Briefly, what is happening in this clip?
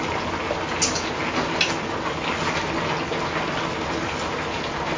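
Spicy seafood ramen broth bubbling in a wide pot: a steady simmer with a few sharp pops of bursting bubbles.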